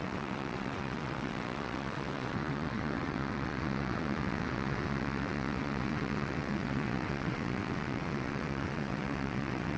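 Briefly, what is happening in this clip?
Ocean surf breaking on a beach.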